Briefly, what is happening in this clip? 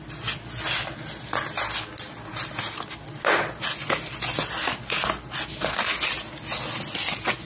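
Steel scissors cutting through a molded paper-pulp egg tray: faint, irregular snips and clicks as the blades close on the cardboard, with rustling as the tray is handled.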